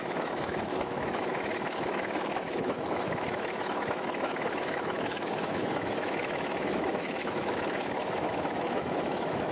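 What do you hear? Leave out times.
British Rail Class 25 diesel locomotive's Sulzer six-cylinder engine working steadily under power, heard from the train close behind it, blended with the rush and rail noise of the moving train.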